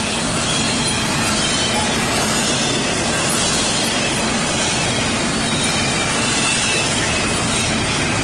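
CSX Q138 intermodal and autorack freight train's cars rolling past at speed: a steady, loud rumble of steel wheels on rail, with faint high wheel squeals now and then.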